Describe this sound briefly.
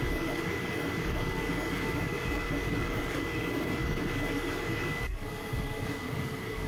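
Elegoo FDM 3D printer running a print: its fans and stepper motors give a steady high tone and a lower tone over a dense mechanical hum.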